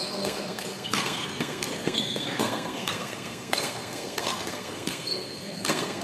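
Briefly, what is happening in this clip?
Badminton doubles rally.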